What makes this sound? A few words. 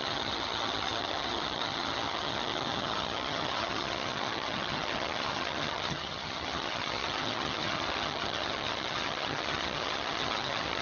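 river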